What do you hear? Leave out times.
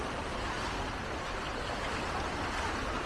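Steady outdoor background noise with faint, distant chatter of voices.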